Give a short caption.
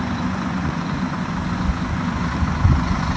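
Heavy truck's diesel engine working hard under load, hauling a houseboat up a boat ramp, with the boat's motors pushing as well.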